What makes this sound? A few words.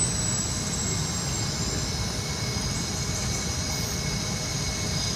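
room ambience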